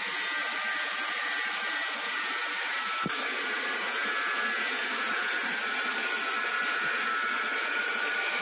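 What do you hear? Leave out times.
Large horizontal band sawmill running and cutting through a log of red hardwood: a steady high whine and hiss from the blade, with a few sharp clicks.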